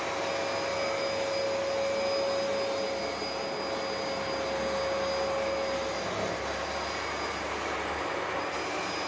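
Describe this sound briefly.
Vax upright carpet washer running steadily, a constant motor whine with a steady hum, its level swelling and easing slowly as it is pushed back and forth over carpet.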